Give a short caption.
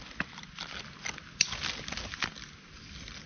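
Dry leaf litter and grass on the forest floor rustling and crackling, an irregular run of small crinkles and cracks.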